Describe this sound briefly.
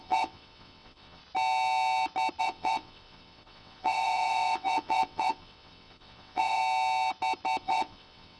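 PC BIOS power-on beep code from the computer's speaker, heavily pitch-shifted and distorted.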